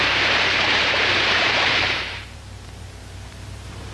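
A loud, steady rushing hiss that fades out a little over two seconds in, leaving only a faint low hum.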